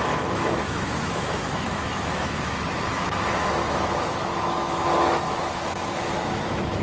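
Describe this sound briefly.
Steady outdoor rumble of distant traffic and machinery carried across the water.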